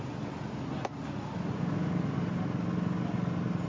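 Busy outdoor market noise with one sharp click about a second in, then a steady low motor hum starting shortly after and holding on.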